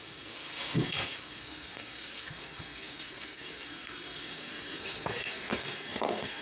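A steady hiss with a sharp knock about a second in, then a quick run of four knocks and bumps near the end, as the phone and the plastic bowl are handled and set down.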